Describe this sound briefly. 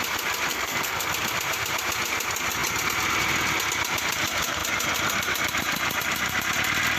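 Toyota Camry 5S-FE 2.2-litre four-cylinder engine running just after starting, with a fast, even mechanical clatter over its running sound. It is an engine the mechanic calls broken.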